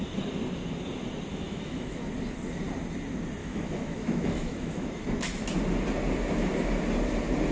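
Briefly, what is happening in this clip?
Moscow Metro train running between stations, heard from inside the car: a steady rumble of wheels and running gear.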